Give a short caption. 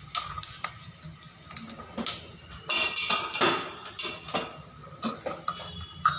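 Cumin seeds sizzling in hot oil in a nonstick kadhai while a wooden spatula stirs and scrapes them.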